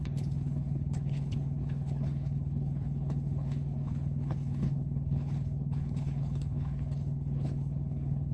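Steady low hum of a semi truck's engine idling, heard inside the cab, with light clicks and rattles of a shower curtain and its rod being handled, and one sharper knock about four and a half seconds in.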